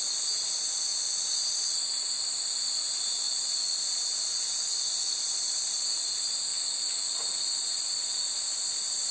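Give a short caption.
Dense, steady chorus of summer insects shrilling without a break.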